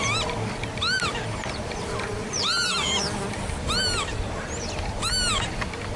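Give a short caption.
Northern lapwings flying overhead and calling again and again.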